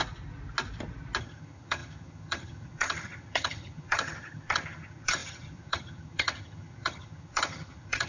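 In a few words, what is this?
metronome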